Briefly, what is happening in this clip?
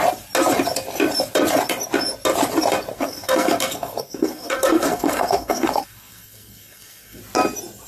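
A wooden spatula stirring and scraping onions and chili powder around the bottom of an electric cooker's pot. A few light knocks come first.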